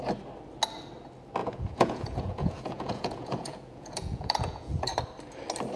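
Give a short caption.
Metal tools clicking and clinking on the air-conditioning compressor's clutch pulley as a three-jaw gear puller is fitted and tightened with a wrench.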